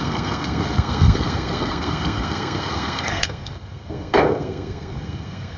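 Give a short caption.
Butane torch lighter's jet flame hissing steadily as it toasts and lights the foot of a cigar.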